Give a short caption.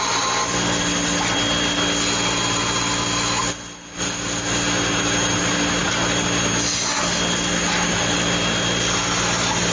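CNC lathe running while machining a small metal part.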